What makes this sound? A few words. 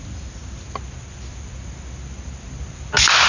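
air rifle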